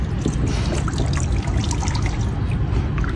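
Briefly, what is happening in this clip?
Water trickling and lapping faintly in a shallow plastic kiddie pool, over a low steady rumble.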